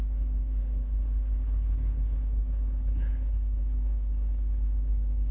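Steady low electrical hum, loud and unchanging, with a faint brief sound about three seconds in.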